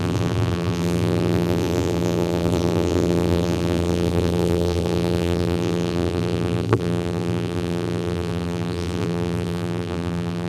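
Outdoor ambience: a steady low hum with faint, brief chirps from birds or insects, and a single sharp click about seven seconds in.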